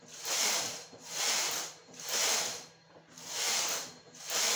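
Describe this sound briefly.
Domestic flatbed knitting machine's carriage pushed back and forth across the needle bed, knitting row after row.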